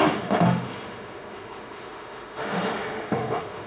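Fabric scissors snipping through cotton blouse cloth, a few sharp cuts in the first second. After that comes softer rustling as the cut pieces are slid across a wooden table.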